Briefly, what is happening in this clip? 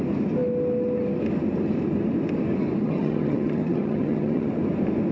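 Jet airliner cabin noise during the climb just after takeoff: a loud, steady rush of the engines and airflow, heard from a window seat over the wing.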